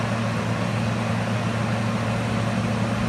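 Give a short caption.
Steady low electrical hum with fan noise from a 25 kW air-cooled induction heating power source driving a four-position forging inductor as it heats trowel blanks.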